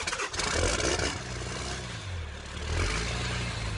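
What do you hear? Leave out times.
Honda XR650L's air-cooled single-cylinder four-stroke engine running as the bike is ridden, its pitch rising and falling with the throttle.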